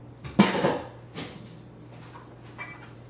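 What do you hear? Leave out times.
Kitchen clatter: jars and dishes being taken out and set down on a counter, and a cupboard opened, giving a string of separate knocks and ringing clinks.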